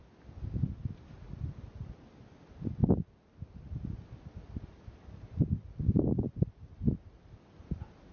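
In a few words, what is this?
wind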